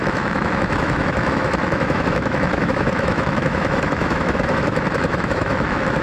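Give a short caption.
Radio-controlled car driving.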